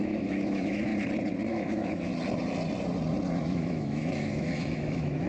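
Unlimited racing hydroplanes running at speed, their piston aircraft engines a steady drone whose pitch wavers slowly up and down.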